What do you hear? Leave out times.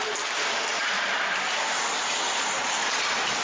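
Loud, steady rushing noise of an ice hockey rink during play, with no single event standing out.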